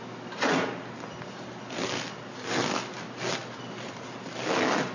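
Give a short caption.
White athletic tape being pulled off the roll, torn and smoothed onto a foot and ankle.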